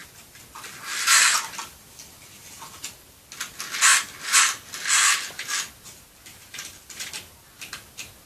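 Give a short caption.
Small plastic toy construction vehicles being handled and moved about, with light clicks and clatter.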